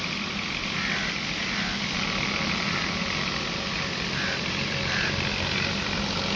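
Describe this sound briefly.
Steady outdoor background noise: an even hiss with a faint low hum underneath, and a few faint short chirps now and then.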